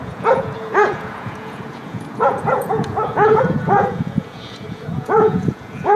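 Dogs barking in short clusters of sharp barks, about a dozen in all with pauses between the groups: alert barking at a man walking past whom the dogs have scented.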